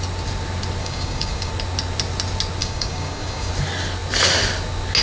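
Light tapping clicks, a quick run of about four a second for roughly three seconds, as loose glitter is tapped off a freshly glittered false nail on a plastic nail wheel. Near the end a brief soft rustle and one sharper click.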